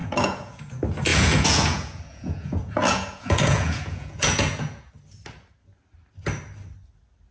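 Irregular knocks and clicks of handling on wall-mounted copper pipes and their clips as a spirit level is set against them, the loudest cluster about a second in, thinning out to a few faint clicks near the end.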